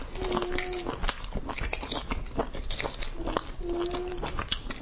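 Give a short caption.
Boiled eggshells being cracked and peeled by hand: a dense run of small sharp crackles and clicks as the shell breaks and comes away.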